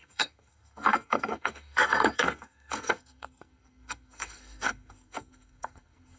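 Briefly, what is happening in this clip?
Battery hold-down bracket being shimmied by hand into its slot beside the battery.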